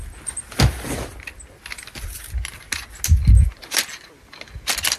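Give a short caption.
A hiker's irregular footsteps, with small clinks and rattles of carried gear.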